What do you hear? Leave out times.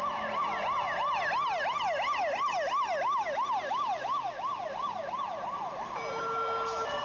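Emergency vehicle sirens in city traffic: a slow wail rising and falling, a break.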